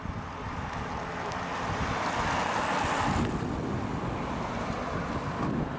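Road-vehicle noise with wind buffeting the microphone. A passing car's rushing tyre and engine sound swells, then cuts off abruptly about three and a half seconds in.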